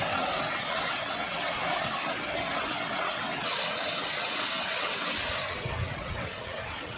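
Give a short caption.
Mountain stream cascading over rocks in small waterfalls.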